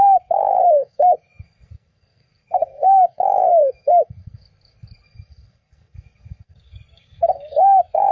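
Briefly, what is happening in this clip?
Spotted dove cooing its territorial call.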